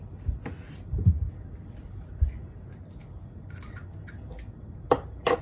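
An egg being cracked over a mixing bowl: light taps and small crackles of eggshell, with two sharp knocks about four and a half seconds in.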